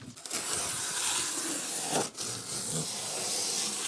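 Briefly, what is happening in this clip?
A large cardboard sheet rustling and knocking against a glass tank as it is handled, with a few sharp knocks.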